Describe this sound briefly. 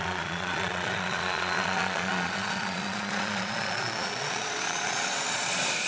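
Light pro stock pulling tractor's turbocharged diesel engine revving up and running hard under full load as it pulls the weight sled down the track.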